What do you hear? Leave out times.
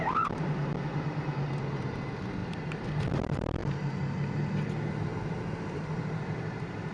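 Police car siren heard from inside the moving car.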